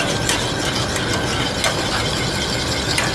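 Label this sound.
spoon in saucepan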